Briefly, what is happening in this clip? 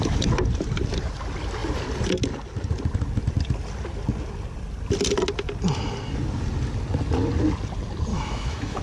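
Wind rumbling on the microphone over sea water washing against the breakwater rocks, with a few sharp clicks and knocks from handling.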